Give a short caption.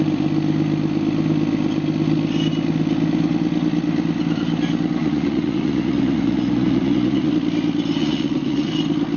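Caterpillar D8H crawler dozer's six-cylinder diesel engine running steadily under load as the machine tracks and pushes gravel, with clanks and clicks from the steel tracks.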